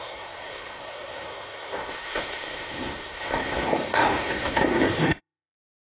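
Shredded cabbage and carrot sizzling in hot oil in a metal wok while a spatula stirs and scrapes them. The stirring grows louder about one and a half seconds in, with a sharp knock and a brief ring against the wok about three and a half seconds in. The sound then cuts off to silence near the end.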